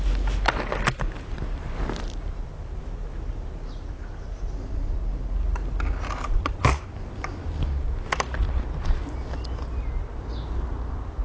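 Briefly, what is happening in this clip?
Break-barrel spring-piston air rifle (Remington Express) handled with several sharp clicks of cocking and loading.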